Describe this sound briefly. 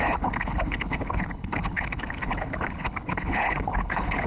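Wind buffeting the microphone of a camera on a small sailboat's bow, with water washing along the hull in an irregular, gusting rush.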